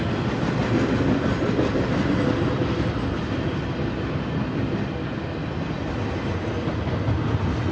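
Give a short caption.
Double-stack intermodal freight train rolling past, its loaded well cars and containers making a steady, unbroken running noise of steel wheels on rail.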